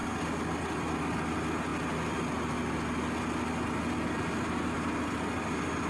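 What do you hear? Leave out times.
Diesel engine of a HOWO three-axle dump truck running steadily under load as it drives the hydraulic hoist lifting the loaded tipper bed.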